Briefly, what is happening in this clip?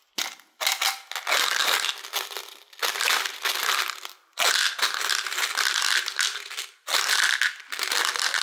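Small candy-coated chocolates pouring out of a plastic bottle into a plastic toy bathtub, clattering in about five rattling bursts with short pauses between.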